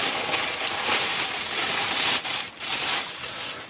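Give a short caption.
Uncooked rice grains pouring from a plastic bag into a metal pot, pattering into the pot as the bag crinkles.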